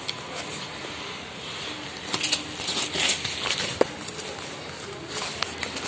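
Cardboard and paper being handled: scattered rustles, with a few sharp ticks and taps as the decorated frame is picked up and moved about.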